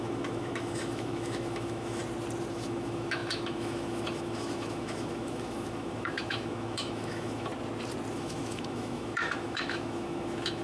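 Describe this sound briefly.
Lug nuts being threaded by hand onto a car's wheel studs: scattered small metallic clicks and clinks.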